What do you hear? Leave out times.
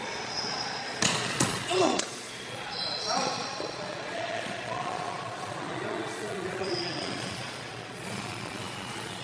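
Volleyballs being hit and bouncing on a gym floor, sharp smacks at irregular intervals with each one echoing around the large hall. Voices can be heard in the background.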